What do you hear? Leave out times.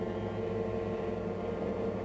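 Suspense film score.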